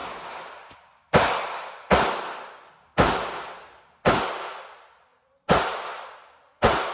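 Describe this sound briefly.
A .22 LR firearm fired about eighteen times in single shots.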